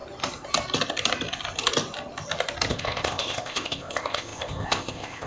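Rapid, irregular light clicking and tapping, like typing, coming in clusters of several clicks a second.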